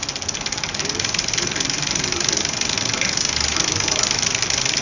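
Bicycle chain running through the rear derailleur's jockey pulleys and over the cassette, a rapid, continuous ticking whir that gets a little louder about a second in. The owner takes this chain/pulley noise to be probably normal.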